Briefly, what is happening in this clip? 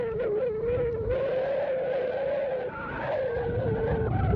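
Engine of a moving road vehicle running at steady speed, its note wavering slightly, with wind rumble on the microphone.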